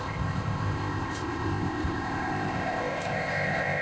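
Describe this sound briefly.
Electric freight locomotive approaching and passing close by with a train of empty flat wagons: a steady hum with held whining tones that grows steadily louder as it nears.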